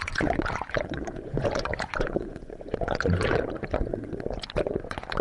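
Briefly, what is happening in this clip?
Choppy sea water sloshing, gurgling and splashing around the camera at the surface in a rainstorm, waves washing over it in frequent, irregular splashes.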